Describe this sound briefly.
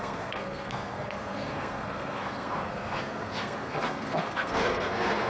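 Two dogs play-fighting, with dog vocal sounds and scuffling, in irregular bursts.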